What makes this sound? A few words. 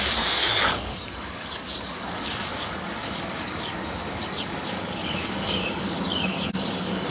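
cast net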